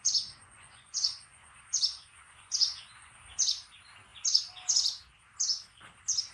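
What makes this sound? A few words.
bird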